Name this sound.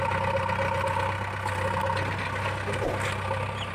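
backhoe loader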